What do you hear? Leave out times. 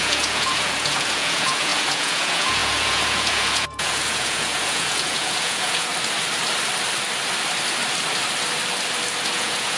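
Heavy hurricane rain falling steadily on pavement and lawns.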